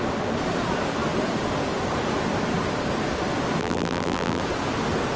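Waterfall in full rainy-season flow: steady, loud rushing of falling water.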